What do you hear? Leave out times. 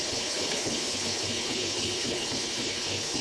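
Electric stand mixer running steadily, its beater creaming butter, margarine and icing sugar in a steel bowl.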